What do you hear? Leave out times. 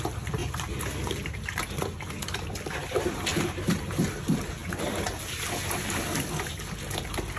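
Pigs and piglets eating wet feed at a trough: irregular wet chomping, smacking and slurping throughout.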